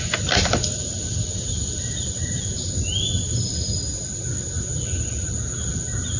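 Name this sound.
rifle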